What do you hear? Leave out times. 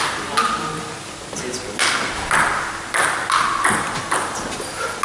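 Table tennis balls striking table and bats: a scatter of sharp pings and clicks, several with a short ring.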